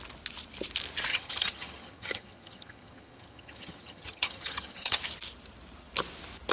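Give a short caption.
Slime being pressed, stretched thin until it tears, and poked by hand.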